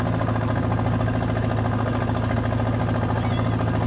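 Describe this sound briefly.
Boat engine running steadily at a constant speed, with a low, even hum.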